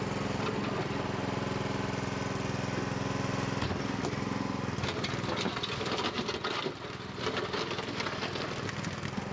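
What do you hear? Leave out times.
Tracked mini dumper's small engine running steadily under work, with irregular knocks over it.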